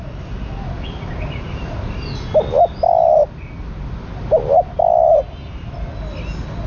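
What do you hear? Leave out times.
Female spotted dove cooing.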